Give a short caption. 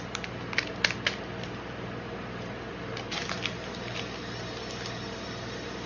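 A chocolate bar's plastic wrapper being handled and opened by gloved hands.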